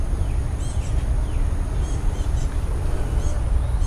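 Birds chirping outdoors: short high chirps, one or two at a time, every second or so, over a low rumble and a steady high whine.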